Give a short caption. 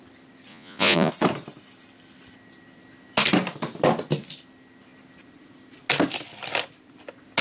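Die-cast toy cars shot along plastic toy track.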